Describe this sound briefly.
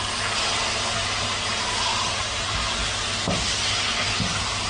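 Pork frying in a cast-iron pot, a steady sizzling hiss that swells now and then as it is stirred with a wooden spoon.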